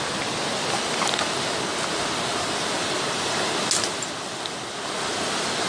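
Steady rushing of river water, with a few light clicks and one sharp crack near the middle.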